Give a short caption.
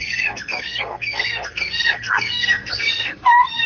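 A grey francolin (teetar) calling at close range.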